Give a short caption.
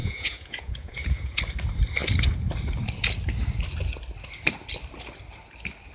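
Footsteps along a forest path, with irregular sharp clicks and an uneven low rumble of movement on a handheld phone microphone.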